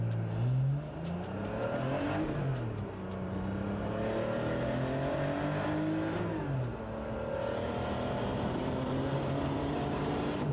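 1986 Porsche 930 Turbo's air-cooled flat-six, with a bigger single turbo and free-flowing exhaust, accelerating at full throttle through the gears. The engine note climbs in pitch three times, dropping back at the upshifts about 2.2 seconds in, about 6.5 seconds in and right at the end.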